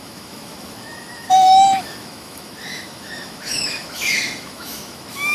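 Animal calls: one loud, steady call lasting about half a second, about one and a half seconds in, then several fainter, higher chirps that rise and fall in pitch.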